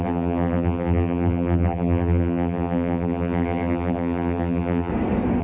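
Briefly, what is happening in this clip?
Vehicle on the move at a steady cruising speed: an even, loud rumble of engine and road and wind noise.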